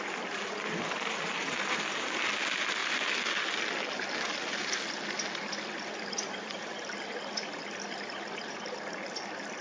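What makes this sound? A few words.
stream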